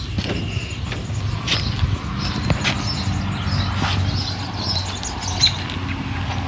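Footsteps of someone walking along a garden path, with birds chirping faintly in the background over a steady low hum.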